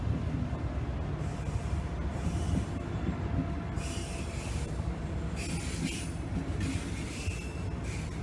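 Red double-deck passenger train rolling past at close range: a steady rumble of wheels on rails, with several bursts of high-pitched wheel squeal in the second half.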